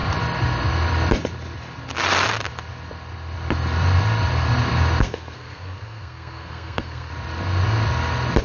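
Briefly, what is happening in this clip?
Aerial firework shells bursting overhead.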